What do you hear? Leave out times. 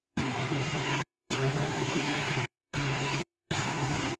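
Steady hissing noise with a low hum under it while cauliflower and potatoes are stirred in an iron kadai.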